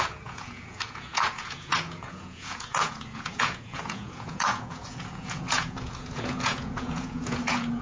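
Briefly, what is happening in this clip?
Clear-glue slime mixed with foam beads being pressed and kneaded by hand, giving scattered sharp crackles and pops.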